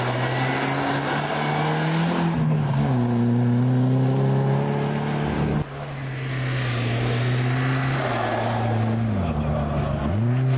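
Saab 99 EMS rally car's four-cylinder engine running hard at high revs, its pitch dipping and climbing again as the driver shifts gear or lifts off the throttle. The sound breaks off sharply about five and a half seconds in and the engine comes back straight away, dropping and rising twice near the end.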